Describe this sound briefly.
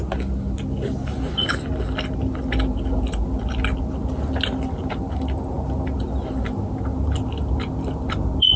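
A person chewing a mouthful of food with lip smacking and small wet clicks, over a low steady room hum.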